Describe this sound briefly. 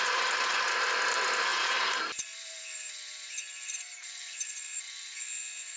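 A string of woodshop tools. First come a few light clicks of a screwdriver working on a small wooden part.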